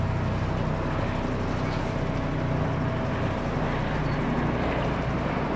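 Airbus H135 P3 helicopter with twin Pratt & Whitney PW206B3 turboshaft engines flying past overhead: a loud, steady drone of rotor and turbines. A thin whine in it fades about two thirds of the way through.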